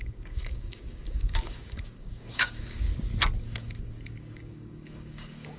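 Spinning rod and reel being handled and cast: a few sharp clicks and a brief hiss, over a low steady hum and rumble.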